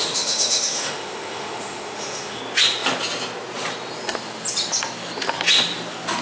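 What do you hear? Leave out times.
Caged finches (pintassilgos) chirping and twittering.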